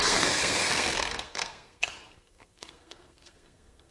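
Packing tape being pulled off its roll in a tabletop tape dispenser: a steady, noisy unwind for about a second and a half that then fades out, followed by a few light clicks.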